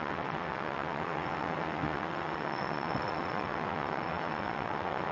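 NJ Transit electric locomotive and multilevel double-deck coaches rolling slowly along the track, a steady rumble of the train with faint high whines over it. Two light clicks come about two and three seconds in.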